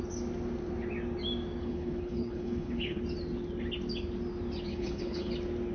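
1986 Kirby Heritage II upright vacuum cleaner running with a steady hum, while songbirds chirp repeatedly in the background.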